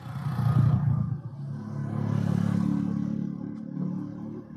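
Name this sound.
vehicle engine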